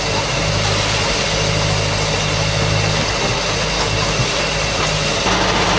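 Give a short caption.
Sailing yacht's inboard engine running steadily under way, a low hum under a wash of wind and water noise.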